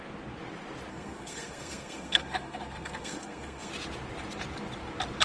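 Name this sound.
ratchet wrench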